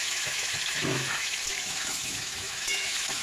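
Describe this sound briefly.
Cauliflower florets and potato pieces sizzling in hot oil in a metal kadai, stirred and turned over, with a couple of sharp knocks against the pan.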